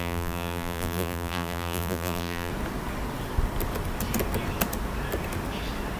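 Computer keyboard typing: a run of quick, irregular keystrokes starting about half a second in and stopping shortly before the end, over a steady background hiss.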